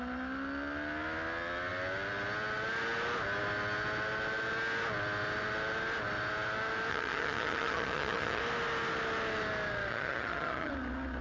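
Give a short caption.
Sport motorcycle engine at racing speed on a track lap, with wind rushing past.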